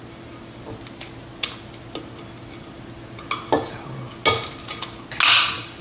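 Clear tape being pulled off the roll in short rips and pressed across the mouth of a vase, with a few light clicks of handling before it. The rips get louder toward the end, the last one the loudest.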